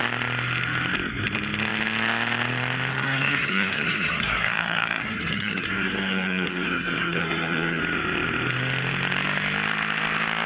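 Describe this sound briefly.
Yamaha MT-09's inline-three engine through an SC-Project full exhaust, ridden hard: revs rising and falling through the bends.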